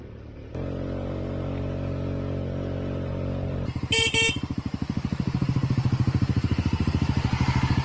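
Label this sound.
quad bike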